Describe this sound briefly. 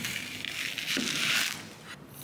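A chef's knife slicing through a raw onion on a wooden cutting board: a series of separate crisp crunches and knocks of the blade on the board.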